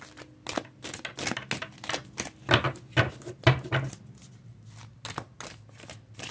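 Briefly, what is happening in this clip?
Tarot deck being shuffled by hand, overhand: a quick, uneven run of light card slaps and clicks.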